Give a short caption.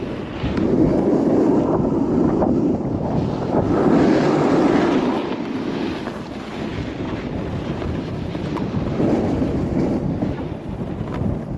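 Snowboard sliding and carving over packed snow, a rough scraping rush that swells and fades with each turn, mixed with wind buffeting the microphone.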